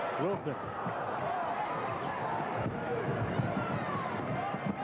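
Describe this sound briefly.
Arena crowd noise during live college basketball play on a hardwood court, with a basketball being dribbled and bounced.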